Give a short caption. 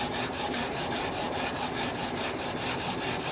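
A steel blade held in a honing jig is stroked rapidly back and forth on a diamond sharpening plate.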